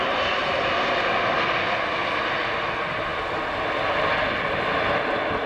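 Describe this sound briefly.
McDonnell Douglas DC-10-30's three General Electric CF6-50 turbofans running loud as the jet touches down and rolls out.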